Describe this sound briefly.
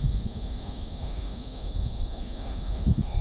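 A steady, high-pitched chorus of insects in the trees.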